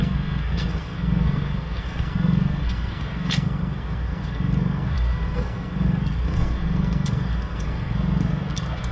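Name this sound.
cat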